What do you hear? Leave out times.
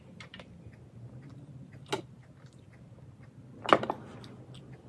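Close-up eating sounds: soft chewing and small clicks of fingers working rice on a plate, over a faint steady hum. Two sharper knocks.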